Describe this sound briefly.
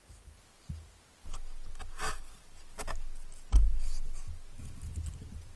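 Eurasian otter nosing and bumping against the trail camera, with rubbing, scraping and knocking noises on the housing and a few sharp clicks.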